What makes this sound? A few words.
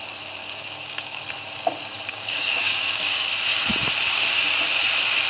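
frying food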